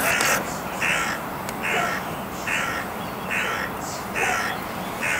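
A bird giving a regular series of short harsh calls, about seven in all, a little under a second apart.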